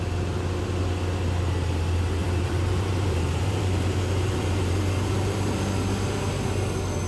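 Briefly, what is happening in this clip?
CAT D6R XL bulldozer's diesel engine running steadily under load.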